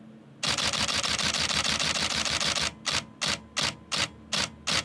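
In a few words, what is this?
camera shutter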